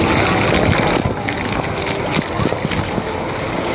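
Wind buffeting the microphone over a steady outdoor din, with a few short knocks between about a second and a half and two and a half seconds in.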